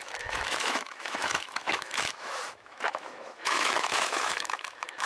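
Plastic instant-noodle packets and foil food pouches crinkling as a gloved hand rummages through them in a bucket, in irregular bursts with sharp clicks, louder for a second or so about three seconds in.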